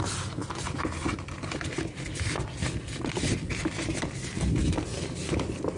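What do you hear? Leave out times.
Calendar paper being folded and handled by hand.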